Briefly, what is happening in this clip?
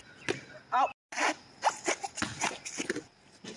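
A volleyball being struck by hands and forearms: a string of sharp, irregularly spaced slaps.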